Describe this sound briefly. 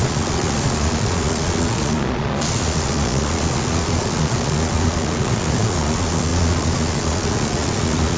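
Gravity-feed spray gun hissing steadily as it lays clear coat onto a car door.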